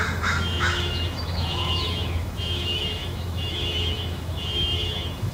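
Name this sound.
crow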